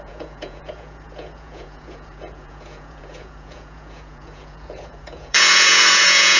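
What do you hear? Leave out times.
Small metal lathe turning a steel rod.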